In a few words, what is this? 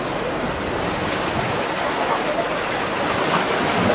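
wind and water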